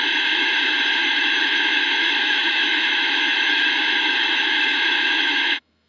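Loud, steady hiss of noise like static, with no rhythm or pitch. It starts abruptly and cuts off suddenly a little over five seconds in.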